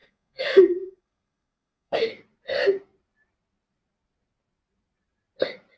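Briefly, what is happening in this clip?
A woman sobbing.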